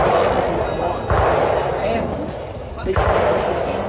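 Distant gunfire from a shooting range: single shots about every two seconds, each followed by a long rolling echo.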